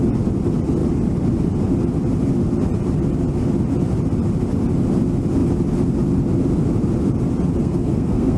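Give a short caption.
Rushing river water at Brooks Falls: a steady, deep wash of flowing water that never lets up.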